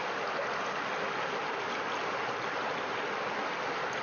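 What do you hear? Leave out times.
River water rushing steadily over a shallow, rippling stretch, an even hiss of flowing water, with a few faint clicks here and there.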